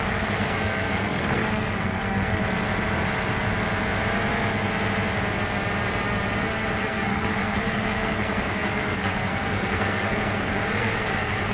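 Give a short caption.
DJI Phantom 2 quadcopter's four brushless electric motors and propellers whirring steadily and loudly, heard from a camera mounted on the drone itself. The pitch wavers briefly several times as the motors change speed.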